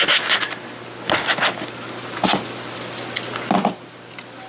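Fingers rubbing a strip of masking tape down onto a foam wing: a quick run of short scratchy strokes. Then a few separate knocks and taps of handling, the loudest about three-quarters of the way through.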